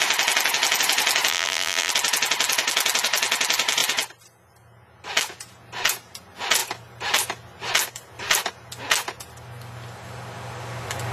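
Airsoft gun firing a long full-auto burst of rapid, evenly spaced shots for about four seconds, then, after a short pause, seven single shots a little over half a second apart.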